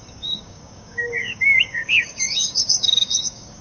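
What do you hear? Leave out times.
Small birds chirping and twittering.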